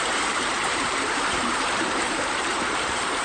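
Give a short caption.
Loud, steady rush of falling water, like a spa spilling over into a pool.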